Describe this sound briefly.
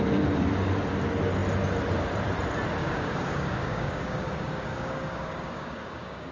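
Trams running on street track.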